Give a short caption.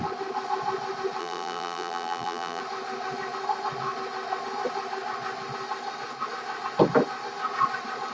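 KitchenAid stand mixer running steadily on its lowest "stir" speed, a constant motor hum.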